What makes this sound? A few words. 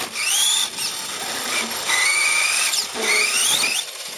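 RC car motor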